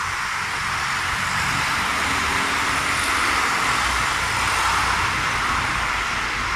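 Steady rushing noise of distant road traffic, swelling a little toward the middle and easing near the end.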